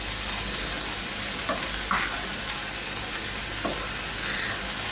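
Diced ratatouille vegetables sizzling in a frying pan as a wooden spatula stirs them, with a few light knocks of the spatula against the pan, about two seconds in and again near four seconds.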